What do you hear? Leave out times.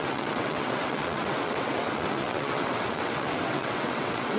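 Heavy typhoon rain pouring down steadily, a dense, even hiss.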